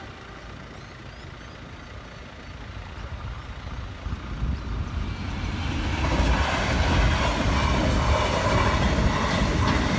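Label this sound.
freight train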